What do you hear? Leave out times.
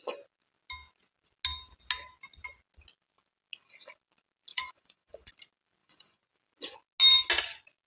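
Metal spoon clinking against a glass bowl as kheer is scooped: several light, separate ringing clinks.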